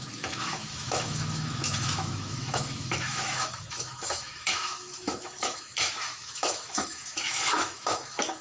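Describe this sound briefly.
Metal spatula scraping and clinking against a metal kadai in repeated, irregular strokes as khoya is stirred in sugar syrup for peda.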